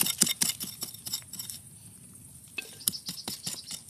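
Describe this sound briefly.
Dry leaves and brush rustling in four short bursts, with many small crackles and snaps of twigs and leaf litter between them, as a person pushes through undergrowth and works a stick into the ground.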